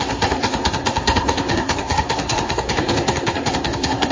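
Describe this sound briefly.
1/8-scale live steam Pacific locomotive working up a 3% grade, its exhaust beating in a rapid, even rhythm.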